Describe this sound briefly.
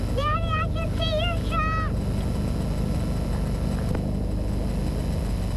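Piper Saratoga's six-cylinder piston engine running at low taxi power, a steady low drone heard over the intercom, with a thin steady whine of intercom interference. A child's high-pitched voice comes in over it in several spells.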